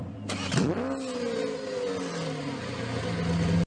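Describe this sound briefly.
Car engine revving.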